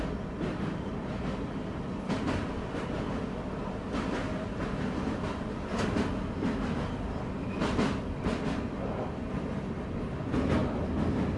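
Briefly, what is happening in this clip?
Passenger train running at speed, heard from an open coach doorway.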